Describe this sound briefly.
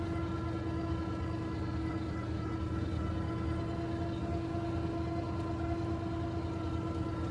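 IMT 533 tractor's three-cylinder diesel engine running steadily under load, driving a Panex AGM 155 cm flail mulcher that is cutting grass. A steady droning whine sits over the engine noise.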